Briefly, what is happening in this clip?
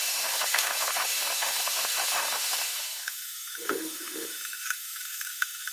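Small-screwdriver and wire-handling noise.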